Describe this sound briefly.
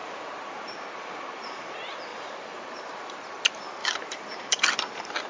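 Sharp clicks and taps of tableware being handled: wooden chopsticks and a plastic tub knocking against the table and dishes.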